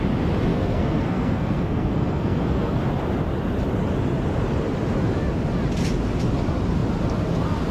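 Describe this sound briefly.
Ocean surf washing onto a sandy beach in a steady, dense rush of noise, mixed with wind buffeting the microphone.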